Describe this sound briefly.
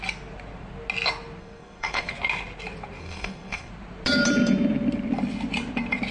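Metal spoon clinking and scraping against a metal pot while scooping wet ground dosa batter, in scattered light knocks.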